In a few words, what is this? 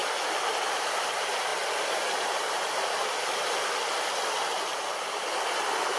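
river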